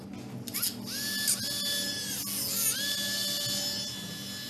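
Small electric fan motor of a modified blö wearable cooling fan: after a loud click at the start it goes quiet briefly, then spins up with a rising high-pitched whine of several tones about a second in, dips and rises again near the three-second mark, with a few handling clicks. The whine comes mainly from motor vibration.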